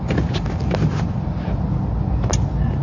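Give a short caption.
Low steady rumble inside a parked car, with a few sharp clicks and taps from a phone being handled.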